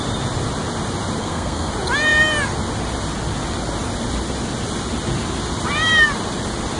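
A black-and-white domestic cat meowing twice, a few seconds apart; each meow lasts about half a second and rises then falls in pitch.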